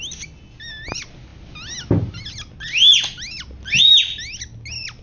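Rose-ringed parakeet (Indian ringneck) giving a quick run of about a dozen short, high, rising-and-falling chirping calls, the two loudest near the middle.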